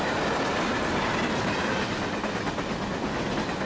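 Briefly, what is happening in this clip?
Freight cars of a long train rolling past at speed: a steady rumble with the wheels clicking over rail joints throughout.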